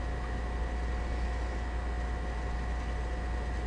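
Steady low hum with an even hiss over it and one faint click just after the start.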